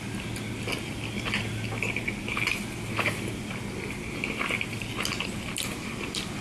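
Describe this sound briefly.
Close-miked chewing of sushi rolls: many short, wet mouth clicks and smacks scattered throughout, over a faint steady hum.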